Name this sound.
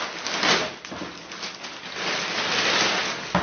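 plastic bag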